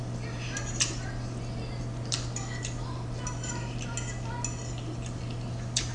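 Metal fork clicking and scraping against a plate a few times, each a short sharp click, over a steady low electrical hum.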